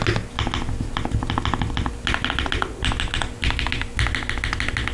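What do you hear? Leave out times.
Typing on a Mode80 mechanical keyboard with lubed Durock POM switches, an FR4 plate and EPBT keycaps.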